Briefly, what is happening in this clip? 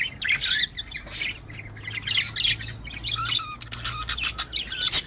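Budgerigars chattering and warbling in a continuous stream of rapid chirps and squawks, the courtship chatter of budgies in breeding condition.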